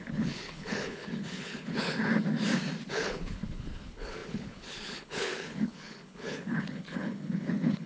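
Footsteps crunching through snow, about two steps a second, with the walker's heavy breathing.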